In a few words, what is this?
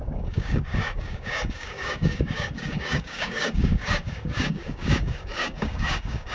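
hand saw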